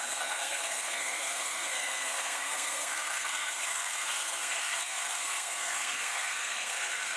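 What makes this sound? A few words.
steam locomotive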